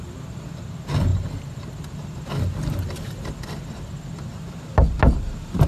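Three sharp knocks close together about four and a half seconds in, over a steady low rumble of wind on the microphone.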